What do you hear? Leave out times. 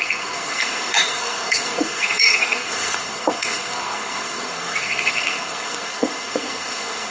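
Glassware and dishes clinking in a few sharp clicks.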